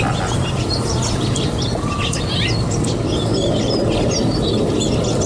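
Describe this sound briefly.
Garden songbirds chirping and calling on and off, many short overlapping chirps, over a steady low background noise.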